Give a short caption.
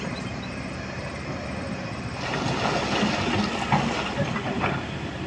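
Kobelco SK200-10 excavator working in a shallow river: its diesel engine runs steadily while the bucket scrapes and knocks against rocks on the riverbed.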